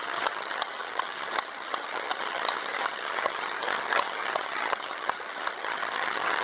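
Audience applauding steadily at the close of a lecture, many hands clapping with single claps standing out.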